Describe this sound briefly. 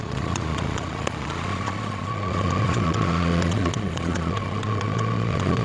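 Motorcycle engine running steadily while riding a rough gravel track, with many sharp clicks and rattles from stones and the bike throughout.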